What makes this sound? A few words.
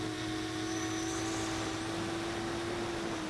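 FPV drone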